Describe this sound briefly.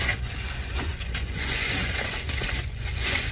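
Rustling and crinkling of packaging being handled.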